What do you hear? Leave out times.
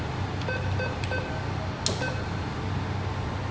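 ATM keypad beeping as keys are pressed.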